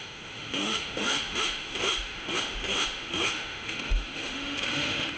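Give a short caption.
Yamaha YZ125 two-stroke single-cylinder motocross engine under race riding, its pitch repeatedly climbing as the throttle is opened and dropping as it is rolled off between turns, with occasional short low thumps.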